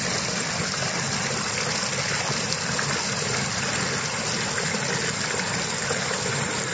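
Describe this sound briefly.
Shallow rocky stream flowing steadily over and between boulders, water splashing through small cascades in an even rush.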